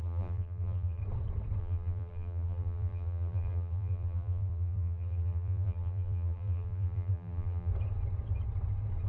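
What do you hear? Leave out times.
Vehicle driving up a rough gravel and stone track, heard from inside: a steady low rumble of engine and tyres.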